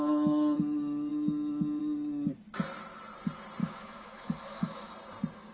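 A voice chants the mantra, holding one steady note that ends about two and a half seconds in, followed by a long breathy hiss. Soft, heartbeat-like thumps pulse underneath at about three a second.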